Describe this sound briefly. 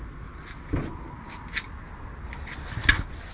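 The hood of a Mazda CX-3 being unlatched and lifted open: a series of clicks and clunks.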